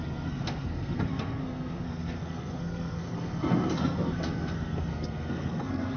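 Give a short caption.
XCMG XE215BR crawler excavator's diesel engine running steadily while it drives down off a lowboy trailer, with track clanking and several sharp metal knocks.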